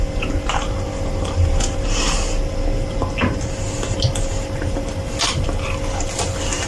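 A person biting into and chewing a crispy pan-baked flatbread filled with vegetables: scattered crunches and crackles, the sharpest about five seconds in, over a faint steady hum.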